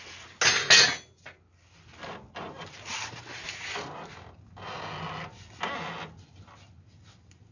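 Metal clanking and scraping of steel front-suspension parts and tools being handled: two loud clanks about half a second in, then several shorter, quieter scrapes and rattles.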